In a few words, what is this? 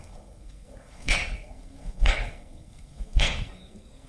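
knuckle cracking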